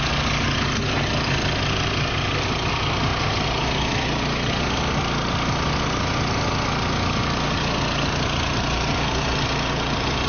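Kioritz HRC665 crawler hammer knife mower running steadily as it mows through weeds, its engine holding an even note with no change in speed.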